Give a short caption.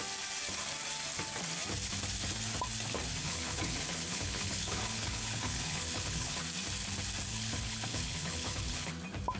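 Chili spice paste frying with a steady sizzle in a pot while a wooden spatula stirs it, knocking against the pot a few times.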